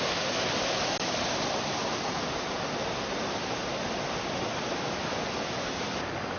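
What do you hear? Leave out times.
Steady rushing of flowing water from a stream or waterfall.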